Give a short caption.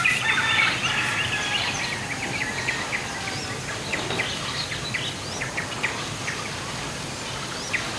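Chickens and a rooster calling several times, with small birds chirping, over a steady low hum of outdoor background noise.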